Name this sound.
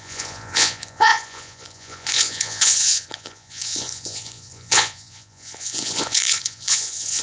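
BB gun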